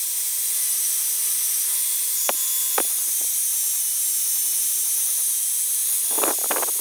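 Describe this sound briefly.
Angle grinder with an abrasive disc grinding rust off the steel arms of an old scissor car jack: a steady high motor whine under a harsh hiss, broken by short scrapes as the disc bites the metal.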